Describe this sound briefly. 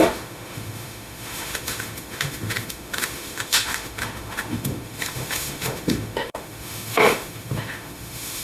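Plastic cling film pulled off its roll, cut and crinkled as it is wrapped around stacks of dough rounds on a wooden board, with scattered knocks and taps from things set down on the board.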